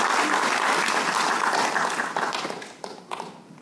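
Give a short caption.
Audience applauding.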